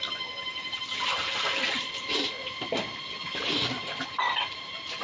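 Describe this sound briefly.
Close-up mouth sounds of a person eating with his fingers: irregular wet chewing and lip smacks.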